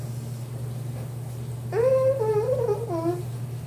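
A steady low hum, with one high wordless vocal sound about two seconds in, lasting about a second and a half: it rises, wavers and then falls away.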